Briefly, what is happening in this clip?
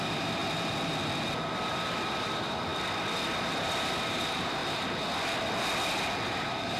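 F-35B Lightning II's F135 turbofan engine running steadily on the ground: a broad jet rush with a steady high whine over it.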